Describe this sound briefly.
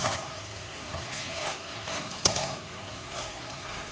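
Beef pieces sizzling steadily in a non-stick frying pan.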